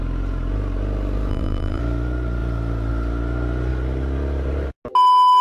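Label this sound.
motorcycle engine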